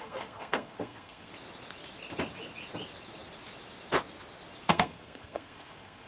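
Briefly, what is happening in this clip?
Corrugated metal roofing sheets clanking and knocking as they are handled and stood up against a wooden frame: a string of sharp, irregular knocks.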